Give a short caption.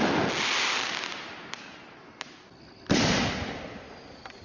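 Aerial fireworks bursting overhead.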